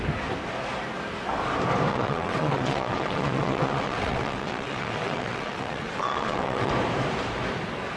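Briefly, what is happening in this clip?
Bowling-centre din.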